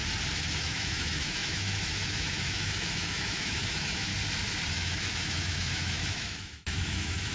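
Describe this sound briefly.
Steady outdoor background noise with a low rumble underneath.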